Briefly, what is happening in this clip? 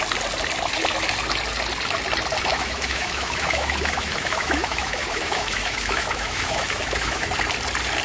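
Tiered ornamental fountain: water spilling from its bowls and falling in drops into the basin pool, a steady splashing trickle.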